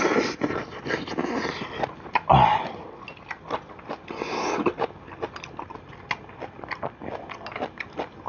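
A person slurping soup and food from a bowl held to the mouth, several noisy slurps in the first half, then chewing with many small clicks and smacks.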